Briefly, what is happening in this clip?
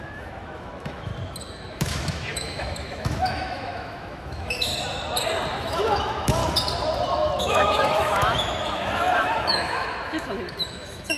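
Volleyball being bounced and hit in a large sports hall.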